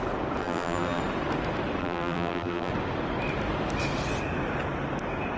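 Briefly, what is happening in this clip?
Steady road traffic rumbling past.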